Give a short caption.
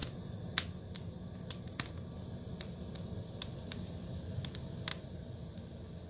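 Wood fire burning in a fireplace, crackling with irregular sharp pops over a low steady rumble.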